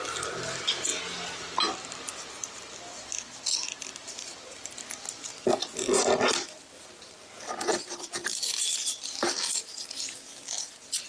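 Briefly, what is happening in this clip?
Rolled newspaper tubes rustling, scratching and clicking against each other as they are woven by hand: faint, irregular crackles.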